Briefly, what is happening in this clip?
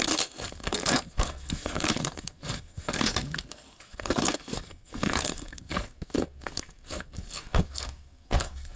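Slime being squeezed, pressed and poked by hand, making rapid crackling, popping and crunching clicks.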